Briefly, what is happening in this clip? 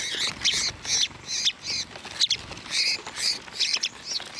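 A flock of small birds chirping and chattering, many short high calls overlapping in busy runs.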